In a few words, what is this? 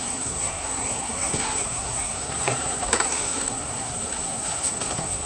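beehive equipment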